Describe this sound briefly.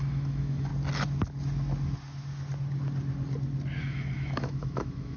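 Hand tools and bits clicking, scraping and rattling as a tool bag is rummaged through and a plastic driver-bit case is opened, over a steady low hum of running machinery.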